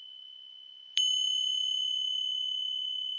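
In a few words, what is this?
meditation bell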